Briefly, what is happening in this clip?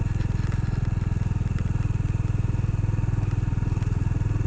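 Royal Enfield Classic 350's single-cylinder engine pulling uphill under load.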